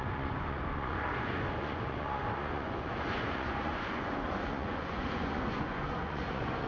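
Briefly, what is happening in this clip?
Boeing 777's twin Pratt & Whitney PW4000 turbofans spooling up to takeoff thrust.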